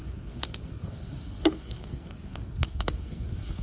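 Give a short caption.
Open wood fire crackling, with about ten sharp, irregular pops over a low steady rumble of the flames.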